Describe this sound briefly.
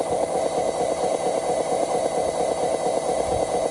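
Radio-controlled Hino 500 tractor-trailer model driving under load with an engine-like rumble made of rapid, even pulses.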